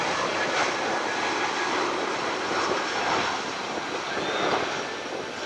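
Jet engines of a Vietjet Air Airbus A321-200 landing, passing close on final approach: a steady rush of engine noise with a faint high whine, easing off slightly near the end.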